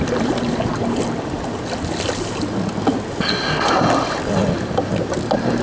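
Boat's motor running steadily at low speed, a low even drone, with scattered faint clicks and water sounds as a trout is netted beside the boat.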